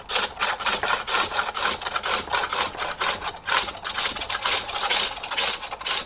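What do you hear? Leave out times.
Hook tool cutting shavings from the inside of a jacaranda bowl spinning on a pole lathe: rapid, rhythmic scraping cuts in three long runs, with two short pauses between them.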